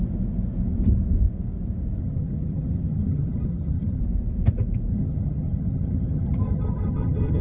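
Car driving in slow city traffic, heard from inside the cabin: a steady low rumble of engine and tyres. There is a single sharp click about four seconds in, and a steady pitched tone near the end.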